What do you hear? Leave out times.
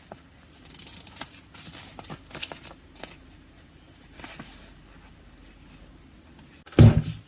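Paper pages of a small instruction booklet rustling softly as they are turned.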